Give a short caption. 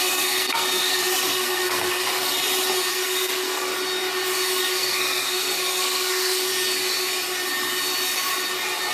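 AIRSEE cordless handheld vacuum cleaner switched on.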